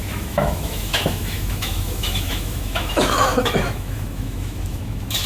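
Busy street ambience: a steady low hum with a few sharp clinks, a brief voice about two and a half seconds in, and a short hiss near the end.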